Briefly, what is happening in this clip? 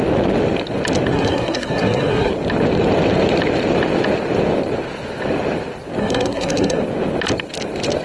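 Mountain bike descending a loose slate path: a rushing rumble of tyres over rock and air past the bike, broken by clicks and rattles.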